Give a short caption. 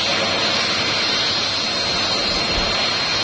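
A blow dryer running, drying a freshly bathed cat's wet fur.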